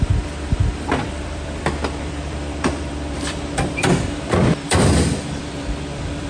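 Plastic front bumper cover of a Scion xD being pressed into place by hand: a series of short clicks and knocks, with the two loudest close together about two-thirds of the way through.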